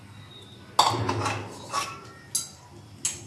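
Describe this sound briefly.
Wooden spatula scraping and knocking against a steel frying pan as minced meat is pressed and spread flat, in several separate strokes.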